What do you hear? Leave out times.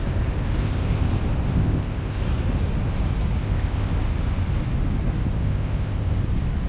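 Steady wind and road noise from a moving car, heaviest in the low end.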